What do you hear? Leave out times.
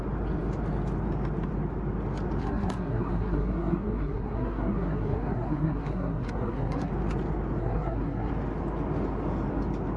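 Steady cabin noise of an Airbus A330-300 in cruise, a constant rush of airflow and engines heard from an economy window seat.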